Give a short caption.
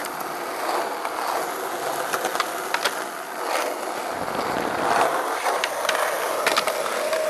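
Skateboard wheels rolling on concrete, broken by many sharp clacks of tricks, board pops and landings.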